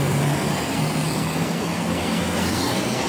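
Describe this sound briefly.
City street traffic: a vehicle's engine accelerating.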